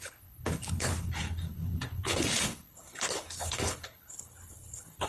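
Candy and chocolate packaging being handled: irregular rustles, crinkles and light taps of cardboard boxes and plastic wrappers, the loudest about halfway through.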